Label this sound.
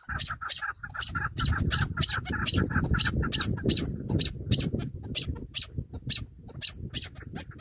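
chukar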